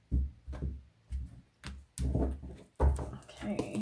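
Oracle cards being handled and tapped down on a cloth-covered table: a series of soft, dull thumps, about two a second, growing busier near the end.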